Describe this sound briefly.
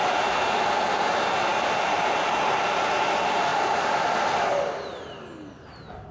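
Xiaomi JIMMY JV63 cordless stick vacuum's brushless motor running, a steady whine over rushing air.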